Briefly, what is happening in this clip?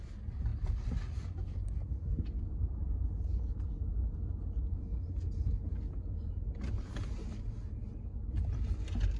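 Steady low rumble of a car's engine and tyres, heard from inside the cabin while it drives slowly.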